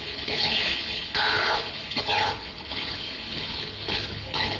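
Chopped tomatoes and onions sizzling in hot oil in a black wok while a steel ladle stirs and scrapes through them. The ladle clinks sharply against the pan about a second in. The tomatoes have just gone in on top of lightly browned onions.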